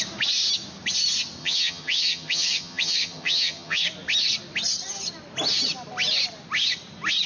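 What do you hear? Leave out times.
Baby macaque crying.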